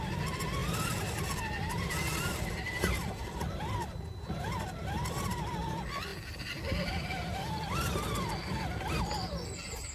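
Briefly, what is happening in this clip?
RC rock crawler's electric motor and gearbox whining as it drives over rough dirt, the pitch rising and falling with the throttle, over a steady low rumble.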